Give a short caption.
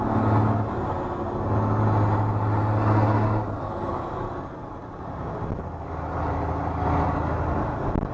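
School bus engine heard from inside the cab, running under throttle and rising and falling in pitch a few times as the driver accelerates and eases off.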